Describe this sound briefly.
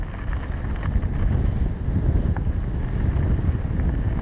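Heavy wind rush and buffeting on a helmet-mounted GoPro Hero 3 Black's microphone as a Specialized Enduro mountain bike descends fast, over the rumble of tyres rolling through dry leaves and dirt. Occasional sharp clicks cut through the rush.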